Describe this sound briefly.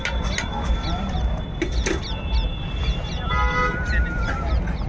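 Outdoor fair ambience: a low murmur of distant voices and rumble.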